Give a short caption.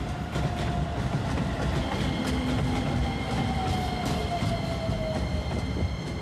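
Electric commuter trains running through a station: steady rail rumble with wheel clatter.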